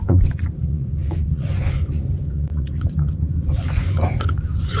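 A few sharp knocks as a camera is handled and turned around. Then a steady low rumble with faint scattered clicks and soft swishes, from handling on a small boat at sea.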